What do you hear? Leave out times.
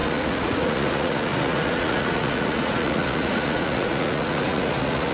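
Plastic extrusion production line running steadily: an even machine hiss with a constant high-pitched whine and a fainter lower hum.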